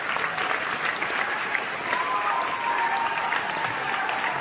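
Audience applauding steadily: many hands clapping at once in a dense, even wash.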